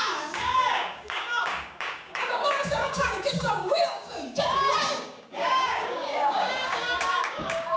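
Hands clapping irregularly among loud, excited voices: a preacher shouting and a congregation calling back.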